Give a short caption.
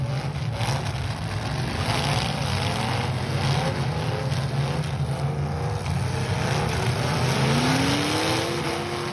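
Several demolition derby cars' engines running at once and revving, their pitch rising and falling. Now and then a sharp bang of the cars hitting each other.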